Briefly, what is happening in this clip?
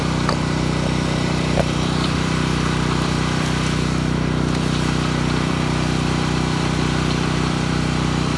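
Sportsman dual-fuel portable generator running steadily, warmed up, with an even engine hum.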